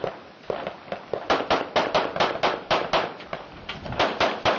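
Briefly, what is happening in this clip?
Handgun fired in several fast strings of shots, each a rapid run of sharp cracks with short pauses between strings, as the shooter works through a practical-shooting stage.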